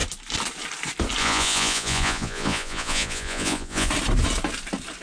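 Plastic stretch wrap on a parcel crinkling and rustling as it is handled and pulled at, with a couple of soft knocks.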